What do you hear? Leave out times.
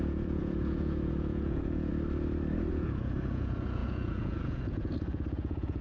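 Off-road dirt bike engine running under load from onboard the bike, its pitch rising and falling as the throttle opens and closes along a rough trail.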